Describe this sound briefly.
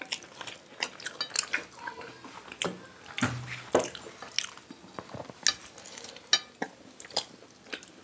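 People chewing and biting into fried samosas, the crisp pastry crunching in many irregular crackles.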